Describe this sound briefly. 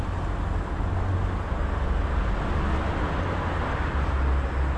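City traffic: a steady low rumble of cars and other vehicles.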